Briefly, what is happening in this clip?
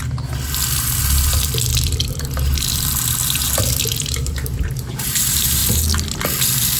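Restroom sink faucets turned on and off in several turns, water running and splashing into the porcelain basins. Later a urinal flushes, water rushing and swirling through the bowl.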